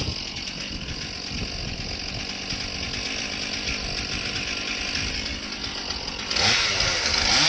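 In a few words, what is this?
chainsaw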